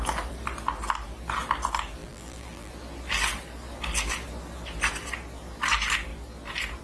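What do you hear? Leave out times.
Dried Chinese herbal ingredients rustling and crunching as a wooden spoon scoops and stirs through them in a wooden compartment box. The small crackles and clicks come in irregular spells.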